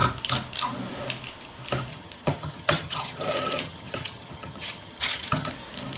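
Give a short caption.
Sharp scissors cutting through a folded shirt and the paper pattern pinned to it: a run of irregular snips.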